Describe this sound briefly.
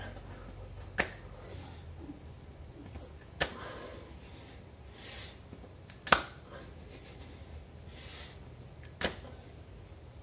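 Hand-release push-ups on a tile floor.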